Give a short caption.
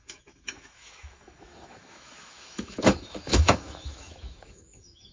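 Caravan's tall slimline fridge-freezer door unlatched and pulled open.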